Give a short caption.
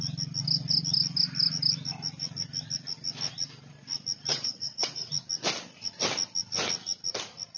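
Crickets or similar insects chirping steadily in a fast, even pulse.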